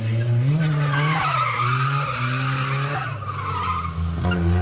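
Car engine revving hard as the rear tyres squeal and screech through a drift on asphalt. The tyre screech starts about a second in and cuts off after about four seconds, while the engine revs rise and fall.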